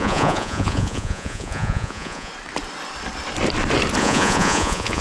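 Mountain bike descending a steep, bone-dry dirt trail: tyres rolling and skidding over loose dry dirt, with scattered clicks and rattles from the bike and wind buffeting the microphone. It eases off a little past the middle and picks up again near the end.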